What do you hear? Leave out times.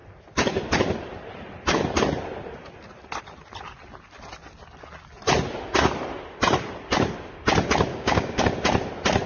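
Rapid gunfire from a shooter engaging targets.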